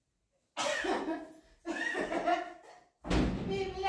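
A person's voice in three loud, wordless bursts, the first about a second in.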